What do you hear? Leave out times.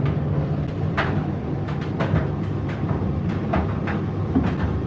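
Indesit IDC8T3 condenser tumble dryer running mid-cycle.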